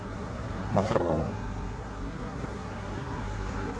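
Steady background rumble and hiss under a pause in a man's talk, broken about a second in by a brief vocal sound from him.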